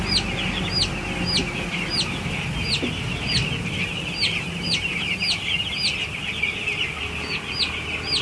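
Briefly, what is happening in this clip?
A shed full of young broiler chicks peeping: a dense chorus of many overlapping short, high cheeps, each dropping quickly in pitch.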